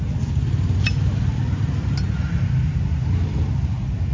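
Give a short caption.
Steady low background rumble.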